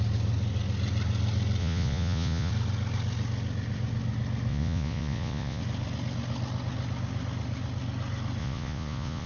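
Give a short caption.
CSX GE diesel freight locomotives rumbling as they pass close and pull away, the low engine drone slowly fading.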